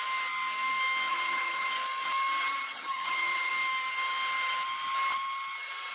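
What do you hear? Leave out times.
Router mounted under a bench top running at a steady high-pitched whine with a hiss as strips of wood are fed past the bit. The whine dips slightly a few times.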